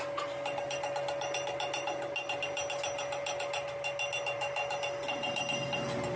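Rapid, evenly spaced ratcheting clicks from a hand tool working the jaws of a large lathe chuck, several clicks a second, over a steady hum.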